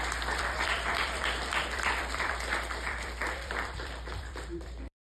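Audience applauding, many hands clapping over a low steady hum; it cuts off suddenly about five seconds in.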